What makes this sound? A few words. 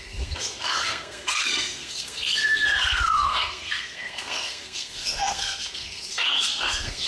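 parrot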